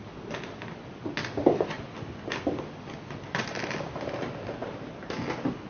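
Neva Masquerade kittens at play, heard faintly: scattered soft scuffles, rustles and light taps of paws on a play mat and floor, the loudest just under one and a half seconds in.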